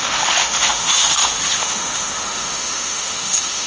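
Quick metallic clicks and rattles in the first second and a half as fittings on the backhead of a live-steam model Ivatt 2-6-2 tank locomotive are handled, over a steady hiss of steam from the engine in steam.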